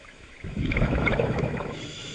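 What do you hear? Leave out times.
Scuba diver breathing through a regulator underwater.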